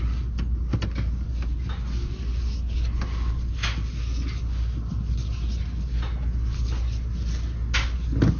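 Small clicks and scrapes of a screw being turned by hand with a screwdriver into a plastic wheel-well liner, with the liner rustling under the hands, over a steady low hum.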